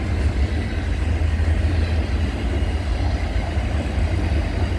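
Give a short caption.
Double-stacked container freight train rolling past, a steady rumble of wagons and wheels on the rails.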